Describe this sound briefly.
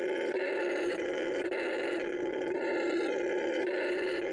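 Howler monkey howling.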